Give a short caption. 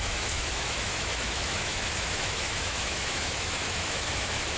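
Steady rain falling on a tiled courtyard and its plants: an even, continuous hiss with a few sharper drop ticks.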